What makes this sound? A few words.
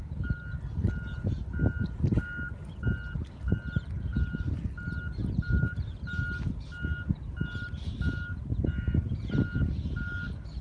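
reversing alarm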